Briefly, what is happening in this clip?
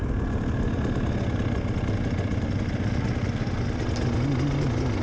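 Enduro dirt bike engine running under load on a rough gravel track, its revs rising and falling several times.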